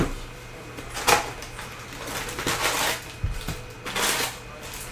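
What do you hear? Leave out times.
Cardboard hobby box and foil trading-card packs being handled and opened by hand: irregular bursts of crinkling and crackling wrapper noise with short rustles of cardboard.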